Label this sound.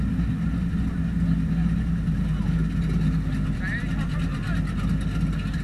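car engine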